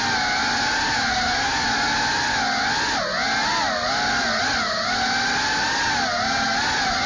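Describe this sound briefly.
GEPRC CineLog 35 cinewhoop's brushless motors and ducted propellers whining in flight, picked up by the camera on the drone itself.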